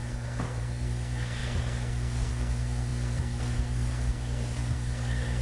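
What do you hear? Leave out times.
Steady low electrical-sounding hum holding one unchanging pitch throughout, with a few faint soft taps scattered through it.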